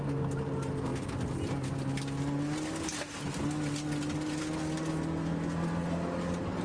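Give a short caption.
Toyota AE86 Corolla rally car's engine heard from inside the cabin, running hard at high revs.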